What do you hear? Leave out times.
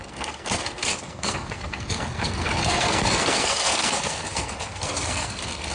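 Wire shopping cart loaded with grocery bags rattling and clattering as it is pushed over asphalt.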